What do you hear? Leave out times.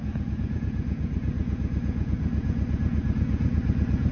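Triumph America 865cc parallel-twin engine idling with an even, rapid exhaust pulse.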